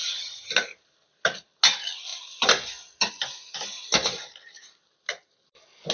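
A spoon stirring chopped tomatoes in a frying pan, scraping along the pan with a brief hiss at the start, then knocking against it in a string of irregular clicks.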